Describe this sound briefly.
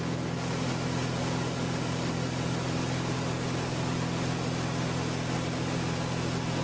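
Four-cylinder light-aircraft piston engine and propeller running steadily at cruise power, about 2540 rpm, heard inside the cabin, with the mixture leaned to run lean of peak.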